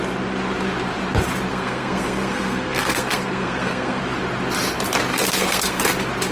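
Crackly rustling of a Hot Cheetos bag and crunching of the chips. It comes as a short patch about two and a half seconds in and a run of quick crackles from about four and a half seconds in, with a single thump a second in, over a steady low hum.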